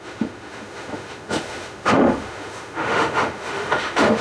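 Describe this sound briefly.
A person moving about close to the microphone: a series of irregular knocks, bumps and rustles.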